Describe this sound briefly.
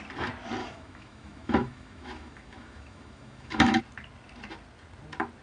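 A few scattered light knocks and rubbing sounds of wooden pieces being handled on a wooden board.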